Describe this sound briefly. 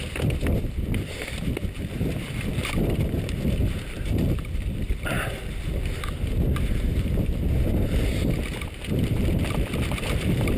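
Mountain bike ridden fast over rough, tussocky grass: a steady low rumble of wind on the camera microphone, with clicks and rattles from the bike jolting over the bumpy ground.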